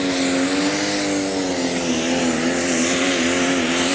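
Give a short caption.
Turbocharged diesel engine of a Pro Stock pulling tractor at full throttle during a pull.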